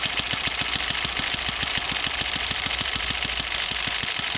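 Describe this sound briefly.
Suffolk 75cc two-stroke engine of a compressor set running steadily with rapid, even firing.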